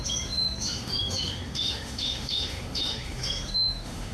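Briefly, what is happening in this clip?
Canary singing.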